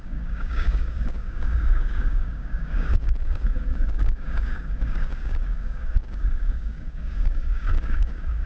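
Wind buffeting the camera's microphone during a fast ski descent: a loud, uneven low rumble, with the hiss of skis sliding and carving on packed snow rising and falling through the turns.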